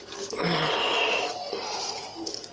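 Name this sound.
breath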